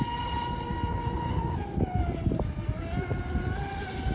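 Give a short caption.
32-inch Lizard deep-vee RC offshore boat running at speed.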